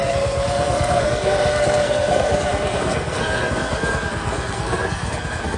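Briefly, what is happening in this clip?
Whine of the Crossrc AT6 6x6 RC crawler's electric motor and gears under throttle, its pitch slowly rising and falling as it crawls over rock.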